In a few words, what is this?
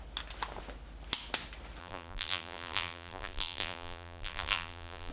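torque wrench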